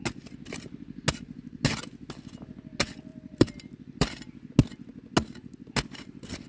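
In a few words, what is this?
chopping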